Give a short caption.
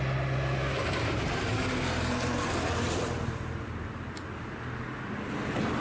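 A motor vehicle passing on a road.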